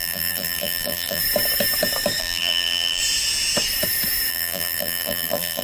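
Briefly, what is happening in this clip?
A wooden stick pounding inside an upright bamboo tube used as a mortar.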